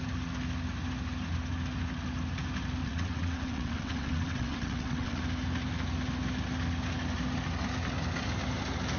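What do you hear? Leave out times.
John Deere combine harvester running steadily while harvesting wheat: a constant engine drone with the hum of the cutting and threshing machinery, growing a little louder over the last part.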